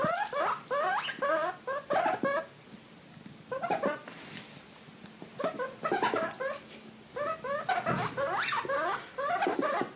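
Guinea pig squeaking in quick runs of short, high squeaks, in several bouts with brief pauses between.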